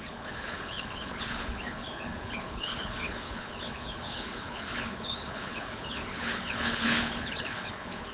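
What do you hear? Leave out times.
Small songbirds chirping and twittering around bird feeders, many short calls throughout, over a steady low background rumble. A few brief swishing noises.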